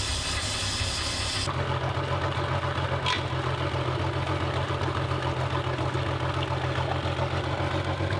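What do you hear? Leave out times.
The 190 hp MerCruiser 4.3-litre V6 sterndrive engine of a 2006 Bayliner 192 starting on the first turn of the key.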